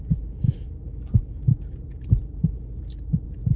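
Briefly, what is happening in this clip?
People chewing crunchy dry roasted nuts (hazelnuts and other mixed nuts) with their mouths close to the microphone.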